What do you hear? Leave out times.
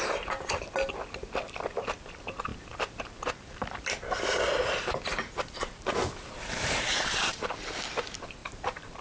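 Close-miked eating: a person chewing kimchi, with many sharp wet mouth clicks and crunches. Several longer slurps of broth from a spoon are heard.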